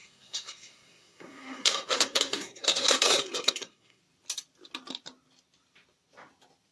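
Aluminium pressure cooker lid being fitted and closed: metal scraping and clattering for about two and a half seconds, then a few lighter metallic clicks and taps.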